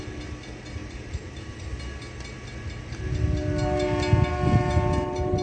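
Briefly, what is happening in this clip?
Freight locomotive's air horn sounding a chord.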